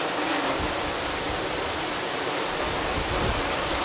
Riet, chorus of bees
Chorus of bees under a pear tree.
Vaihingen an der Enz, Germany, 21 August 2011, 11:00